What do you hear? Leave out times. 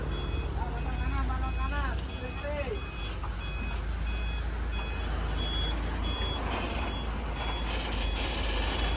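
Tractor-trailer truck's reversing alarm beeping repeatedly in short high beeps over the steady low running of its diesel engine as the rig is manoeuvred.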